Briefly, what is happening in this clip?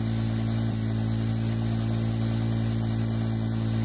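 Honda CD 70's single-cylinder four-stroke engine running at a steady speed while driving a tubewell water pump.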